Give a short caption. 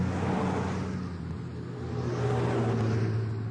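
Motor vehicle running, with a steady low engine hum and noise that swells and fades several times, like cars passing.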